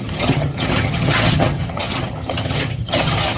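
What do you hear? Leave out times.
Clear plastic wrapping crinkling and rustling as a bundle of white plastic tent poles is unwrapped by hand, with the poles clicking and knocking against each other now and then.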